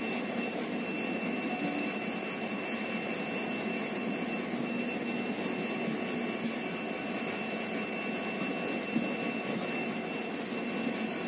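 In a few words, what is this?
passenger train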